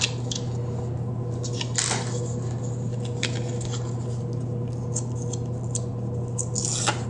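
Paper and planner handling on a wooden table: a spiral-bound planner slid and its page turned, and a sticker sheet picked up and set down, giving light clicks and taps with three brushing swishes, at the start, about two seconds in and near the end. A steady low hum runs underneath.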